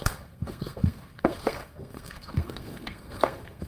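Wooden spoon stirring a dry flour mixture with toasted pumpkin seeds in a mixing bowl: faint, irregular scrapes and taps of the spoon against the bowl and through the flour.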